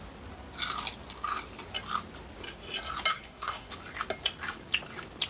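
Close-up eating sounds of crispy bacon being bitten and chewed: a sharp crunch about a third of half a second in, then irregular crunching chews that come thicker and faster in the second half.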